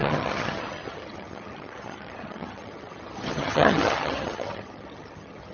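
Heavy water splashing and surging that dies away, then swells again about three and a half seconds in with a short shout, before fading to a low wash.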